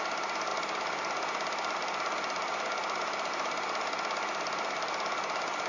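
Super 8 film projector running, its film-advance mechanism making a steady, rapid clatter.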